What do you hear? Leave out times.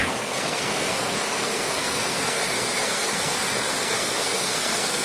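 Shallow rocky river rushing steadily over stones in riffles.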